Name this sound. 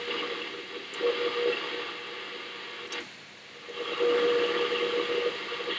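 radio receiver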